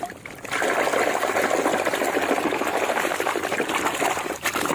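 Rapid churning and sloshing of foamy, muddy water as a plastic toy shark is scrubbed vigorously by hand in a tub. It starts about a second in and stops near the end.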